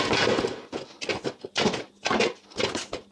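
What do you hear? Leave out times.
Metal bench scraper cutting bun dough into pieces on a stainless-steel table: a run of irregular short scrapes and taps.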